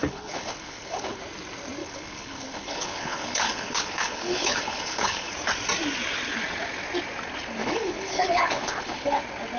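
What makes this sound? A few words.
cooking pot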